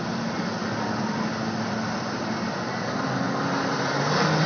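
Steady drone of the engine in the tow unit driving a water jetpack, over a hiss of the water jets. About three seconds in the engine note drops lower and it gets louder near the end as the pilot dips toward the water.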